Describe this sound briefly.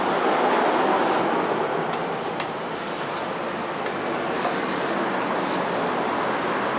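Steady rushing noise from the hot roti griddle station while thin crepes cook, with a few light clicks of a metal scraper against the iron pan.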